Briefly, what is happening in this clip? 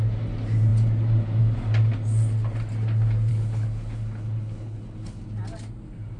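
Gondola cabin of the Ngong Ping 360 cable car riding out along the haul rope.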